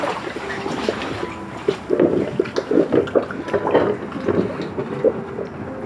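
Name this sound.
water sloshing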